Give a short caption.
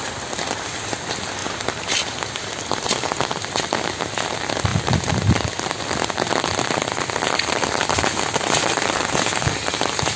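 Rain pattering steadily on leaves and wet ground, a dense run of small drop ticks. A few dull low thumps stand out.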